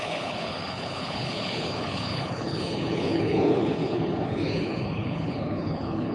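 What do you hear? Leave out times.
80mm electric ducted fan of an RC F-86 jet.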